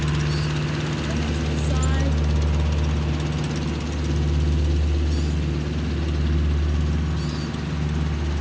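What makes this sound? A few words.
tractor engine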